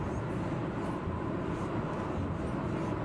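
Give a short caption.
MTR M-Train electric metro train running at steady speed through an underground tunnel: even rumble of wheels on rail, with a faint steady tone and scattered light clicks.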